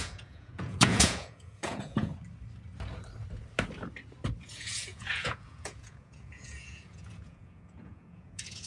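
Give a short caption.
A string of sharp knocks and clacks at irregular intervals, with quieter rustling between them, from a carpenter handling tools and material at a door opening.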